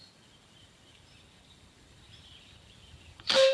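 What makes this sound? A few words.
air rifle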